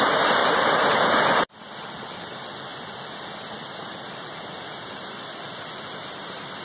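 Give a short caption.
A small rocky woodland stream cascading over mossy boulders: steady rushing water.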